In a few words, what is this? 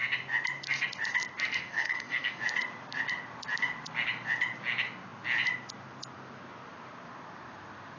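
frog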